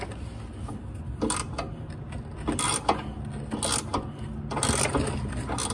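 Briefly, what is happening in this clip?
Hand ratchet wrench clicking in quick irregular runs while a car's rear shock absorber mounting bolt is turned.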